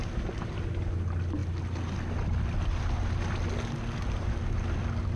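Wind rumbling on the microphone over water splashing around an inflatable dinghy being rowed with oars, with a couple of light knocks about a second and one and a half seconds in and a steady low hum underneath.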